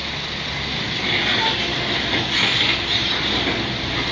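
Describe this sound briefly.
Old crawler piling machine's engine running as the machine climbs onto a low-loader trailer on its steel tracks.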